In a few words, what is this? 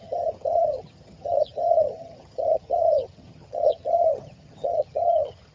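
dove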